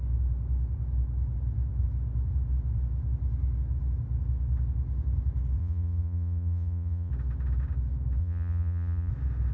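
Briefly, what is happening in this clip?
VIA Rail Budd Rail Diesel Car running, a loud steady low rumble with a faint hum over it.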